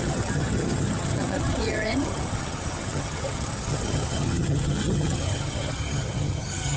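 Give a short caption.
Road traffic passing close by: vehicles swell up and fade away several times.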